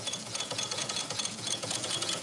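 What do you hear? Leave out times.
Quarter-scale steam donkey's twin steam engines running steadily, a fast, even mechanical clatter with a faint steady hiss above it.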